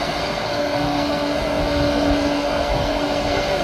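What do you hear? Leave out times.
Liebherr 746 crawler dozer working.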